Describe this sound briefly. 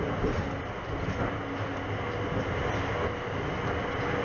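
Bombardier rubber-tyred automated people mover running along its guideway, heard from inside the car: a steady running rumble.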